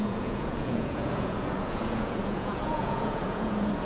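Railway station concourse ambience: a steady background noise with faint, indistinct voices of people in the hall.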